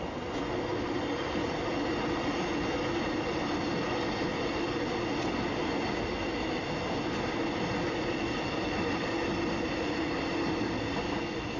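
Suburban electric train running through a level crossing: a loud, steady rumble of wheels on rail with constant humming tones that holds at an even level and eases only near the end.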